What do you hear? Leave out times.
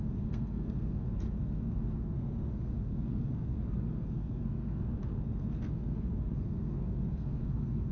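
Steady cabin noise inside an Airbus A330-300 airliner in flight: an even drone of engines and airflow, heaviest in the low range. A few faint clicks sound here and there above it.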